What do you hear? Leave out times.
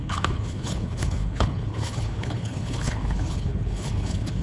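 Kitten clawing and biting at a hanging cloth: irregular light scratching and rustling of fabric, over a low steady hum.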